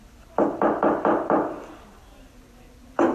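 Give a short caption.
Knocking on a door.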